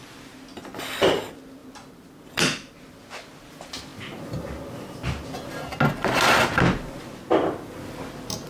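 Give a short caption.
Hands handling mold-making materials on a tabletop (a plastic mold box, cardboard, a glass plate and a needle tool): scattered knocks and clicks as pieces are picked up and set down.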